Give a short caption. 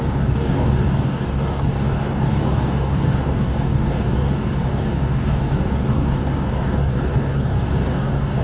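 Inside the cockpit of an Airbus AS350 Écureuil helicopter in flight: the main rotor and turbine engine running steadily, a constant low drone with a faint high whine above it.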